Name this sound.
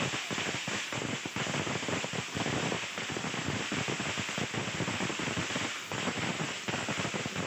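firework fountain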